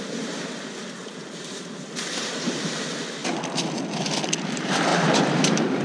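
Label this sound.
surf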